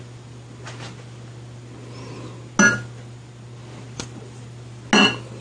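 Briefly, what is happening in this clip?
Small glass prep bowls clinking and knocking as they are handled and set down.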